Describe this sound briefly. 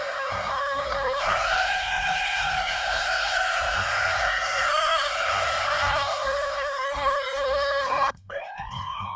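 Fire engine sirens on the move, several overlapping.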